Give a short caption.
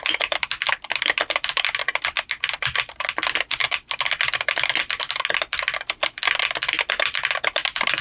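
Mechanical keyboard with Akko V3 Cream Black Pro linear switches, SA-profile ABS keycaps, an FR4 plate and an aluminium case, typed on quickly.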